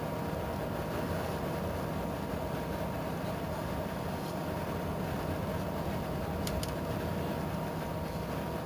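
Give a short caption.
Iveco Crossway bus's diesel engine idling steadily while standing at a stop, a low rumble with a steady whine over it, and a few short clicks.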